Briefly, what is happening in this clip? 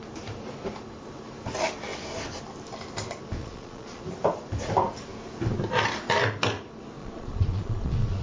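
Packaging being handled: crinkling and crackling in two runs of quick clicks.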